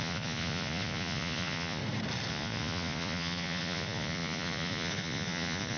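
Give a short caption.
Several demolition derby cars' engines running together, a steady loud rumble as the cars push against one another on the dirt.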